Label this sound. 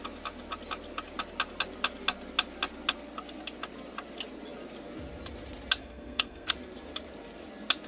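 scissor jack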